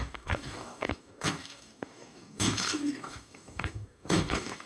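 A pick striking and breaking up a hard-packed earth floor: a series of sharp blows at irregular intervals, about one a second, some trailing into the crumble of loosened soil.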